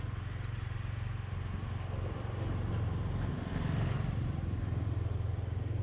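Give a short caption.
Motor vehicle running along a street, heard from on board: a steady low engine and road rumble with an even haze of road noise.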